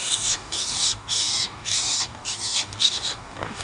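High-pitched warbling squeaks in short bursts, repeated about twice a second, cutting off suddenly near the end.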